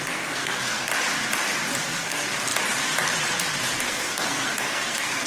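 Concert hall audience applauding, the clapping falling into a steady beat in unison at about two and a half claps a second.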